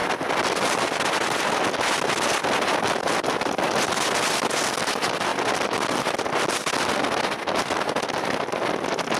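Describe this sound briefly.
Steady, loud rushing noise with no distinct events, even across the whole stretch.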